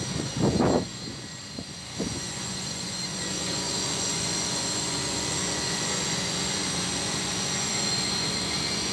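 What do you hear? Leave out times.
CNC vertical machining centre running.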